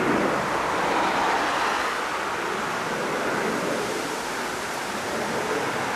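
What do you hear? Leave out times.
Bombardier Global 7500 business jet taking off.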